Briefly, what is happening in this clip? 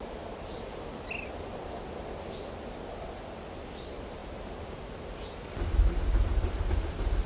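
Outdoor ambience with a steady high insect tone and a few short bird chirps.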